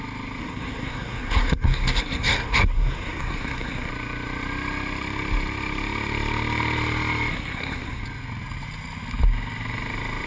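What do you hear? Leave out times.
ATV engine running as the quad rides along a sandy trail, its pitch rising and falling with the throttle.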